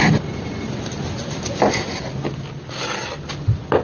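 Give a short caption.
Kitchen knife cutting through a red onion on a wooden cutting board.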